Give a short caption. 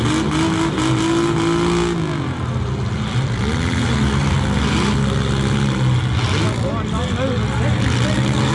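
Several compact demolition-derby car engines revving up and down at once, overlapping, with a few sharp crashes as the cars hit each other.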